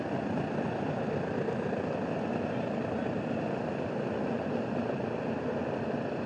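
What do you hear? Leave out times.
The four Wright R-3350 radial piston engines of a B-29 Superfortress running at idle while the bomber stands parked: a loud, steady propeller drone that holds the same pitch throughout.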